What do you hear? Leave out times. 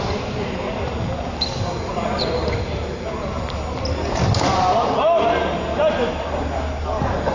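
People talking in an echoing gymnasium.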